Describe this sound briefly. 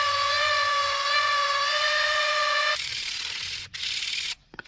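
Angle grinder clamped in a bench vise, running with a sanding disc while a small knife piece is pressed against it; its whine wavers with the load and jumps in pitch in sudden steps.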